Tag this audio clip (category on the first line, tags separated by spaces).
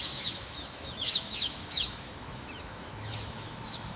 Soundscapes > Urban
3D ambisonics binaural birds spatial